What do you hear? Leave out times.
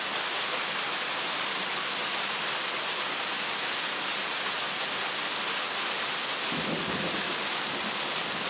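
Hail and heavy rain drumming steadily on the roofs.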